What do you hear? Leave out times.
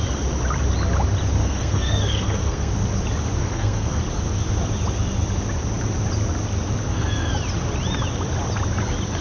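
Outdoor nature ambience.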